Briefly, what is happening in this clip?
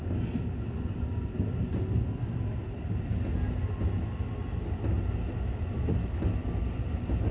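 Tobu 8000 series electric train running along the line, heard from inside the front car: a steady low rumble that grows slowly louder, with a few paired wheel clicks over rail joints.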